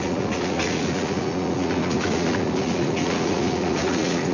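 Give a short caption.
Fully pneumatic vertical form-fill-seal pouch packing machine running on 500 g detergent packs.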